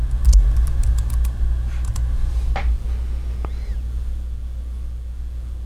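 Keystrokes on a computer keyboard: a handful of separate key clicks as a short name is typed, over a steady low hum.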